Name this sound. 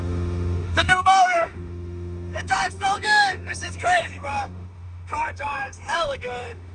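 car engine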